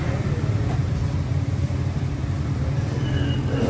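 Steady low mechanical drone of running machinery, even in loudness throughout, with faint voices beneath it.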